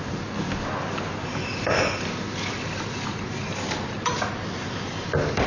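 A few short knocks and clinks of glassware being handled on a table, over low room noise. The loudest comes about one and a half seconds in, and smaller ones follow near the end.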